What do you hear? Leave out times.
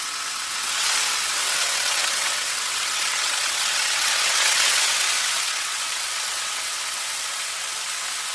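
Hissing static from an analog FPV video receiver's audio.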